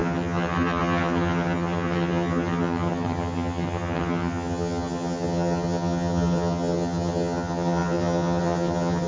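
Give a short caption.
Loud rushing and crashing of heavy sea waves with deep rumbling, surging up and down.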